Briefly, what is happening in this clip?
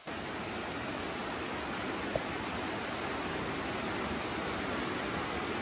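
Rushing water of a mountain river, a steady even hiss.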